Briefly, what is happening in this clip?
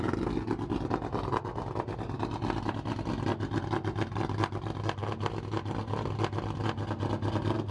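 Dodge Challenger Hellcat's supercharged 6.2-litre V8 running loud at a steady idle, with a dense, pulsing exhaust note.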